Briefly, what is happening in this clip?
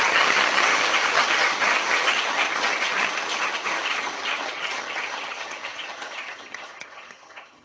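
A room audience applauding.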